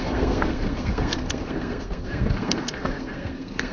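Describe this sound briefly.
Marin Mount Vision 8 mountain bike riding down a dirt singletrack: tyre and ride noise with wind rumbling on the handlebar-mounted microphone, and frequent short clicks and rattles from the bike over bumps.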